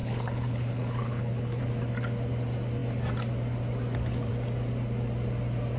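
White vinegar poured from a plastic gallon jug into a plastic measuring cup, a stream of liquid splashing into the filling cup, over a steady low hum.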